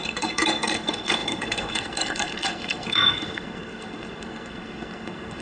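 Wire whisk clicking rapidly against a glass mixing bowl as tapioca starch is whisked into a thin batter. The clicking stops about three seconds in, after one sharp, ringing glass clink.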